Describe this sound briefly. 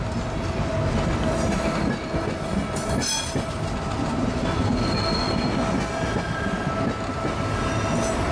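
Passenger train with an E.401 electric locomotive rolling slowly past close by: coach wheels clicking and clacking over the rails under a steady high whine.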